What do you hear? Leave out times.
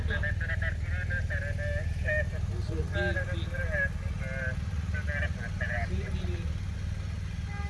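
A steady low engine rumble from vehicles on the road, with people talking.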